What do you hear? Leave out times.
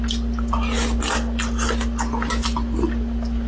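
Close-up eating sounds of a man chewing spoonfuls of seonji-gukbap (ox-blood soup with rice), with scattered sharp clicks and taps of a metal spoon in a stainless-steel bowl. A steady low hum runs underneath.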